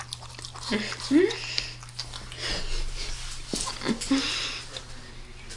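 A woman laughing briefly, then chewing a mouthful of cookie.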